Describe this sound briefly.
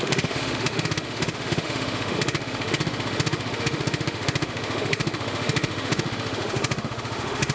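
1980 Montgomery Ward lawn tractor's 10 hp Briggs & Stratton single-cylinder engine running steadily, with a rapid, even beat of firing pulses.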